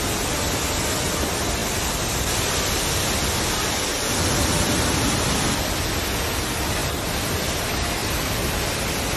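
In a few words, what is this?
dam spillway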